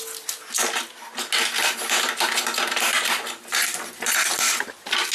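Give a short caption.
Drawknife shaving a wooden axe handle held in a bench vise: a run of rasping cutting strokes, each lifting a curled shaving, with short pauses between strokes.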